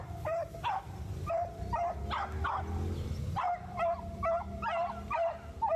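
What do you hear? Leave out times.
A hunting pack of beagles and village dogs yelping and baying in many short, high calls, coming in quick runs with brief pauses: the cry of dogs on the trail of a mongoose. A low rumble of wind or handling on the microphone runs under the first two-thirds.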